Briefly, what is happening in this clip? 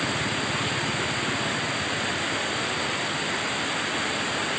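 Shallow rocky river rushing through white-water rapids over boulders: a steady, unbroken rush of water.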